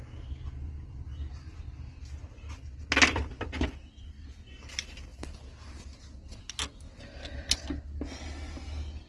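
Scattered metallic clicks and knocks as a car key is handled and fitted into the clamp of an Xhorse Dolphin XP-005L key-cutting machine, loudest about three seconds in, over a steady low hum.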